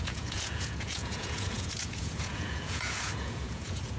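Napa cabbage leaves torn apart by hand: a few short, crisp snaps and rips, the loudest about three seconds in.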